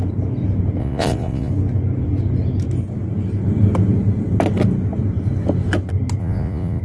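Two sharp clicks and a few lighter ticks as the PVC sheet frame and small metal parts of a homemade scroll saw are handled on a wooden bench, over a steady low hum.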